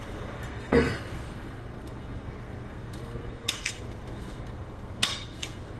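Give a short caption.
Metal spoon clinking against a plastic cup while scooping chopped fruit.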